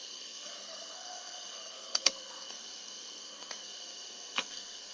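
A few computer keyboard keystrokes: a quick double click about two seconds in and single taps later on, over a steady background hiss.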